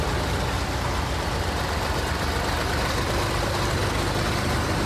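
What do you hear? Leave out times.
Vintage farm tractors driving slowly past one after another, their engines running steadily at low revs.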